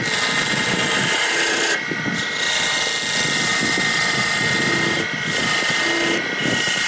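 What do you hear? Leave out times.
Wood lathe starting up.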